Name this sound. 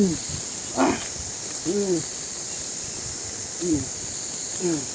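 hooting call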